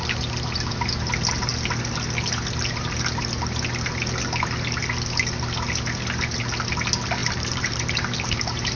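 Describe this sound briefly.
Steady trickling water with fine crackle over a faint low hum.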